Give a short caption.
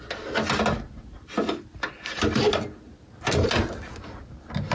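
Handling sounds of a SATA data cable being routed through a PC case and pushed into a motherboard SATA port: about five short bursts of plastic scraping, cable rustling and clicks.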